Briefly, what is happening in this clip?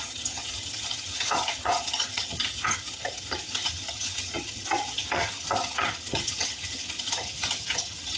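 Cut okra frying in hot oil in a nonstick frying pan.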